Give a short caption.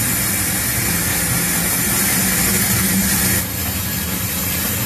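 0 gauge model train running past on the layout track: a steady low rumble under an even hiss.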